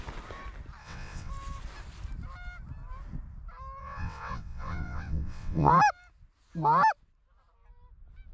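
Canada geese honking as a flock comes in, faint at first over a low wind rumble on the microphone. Two much louder, close honks rising in pitch follow, about five and a half and six and a half seconds in, then fainter honks again near the end.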